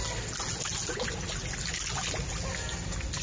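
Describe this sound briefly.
Pond water splashing and trickling as a hooked fish thrashes at the surface while being reeled in.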